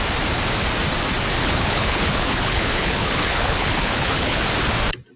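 Pink noise test signal played back from a Pro Tools track: a steady, even hiss, the constant source used for tuning a room. It cuts off suddenly near the end.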